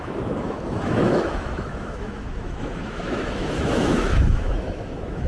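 Small waves breaking and washing up the sand at the water's edge, the hiss of the wash swelling about a second in and again around three and a half seconds in. Wind buffets the microphone with low rumbles.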